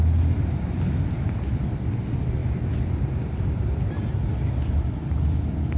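Outdoor city ambience: a low rumble of distant road traffic and wind buffeting the phone's microphone, swelling and falling. A faint thin high whistle comes in about halfway through.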